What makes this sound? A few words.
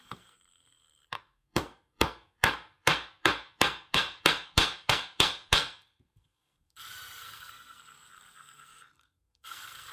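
drill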